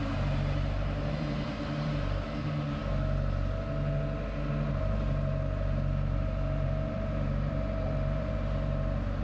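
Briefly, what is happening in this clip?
Diesel engine of a Sumitomo S265F2 long-reach excavator running steadily under working load as the boom swings and digs.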